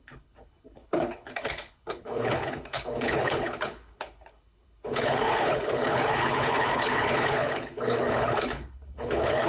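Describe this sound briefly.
Electric domestic sewing machine stitching through a cloth face mask in stop-and-start runs.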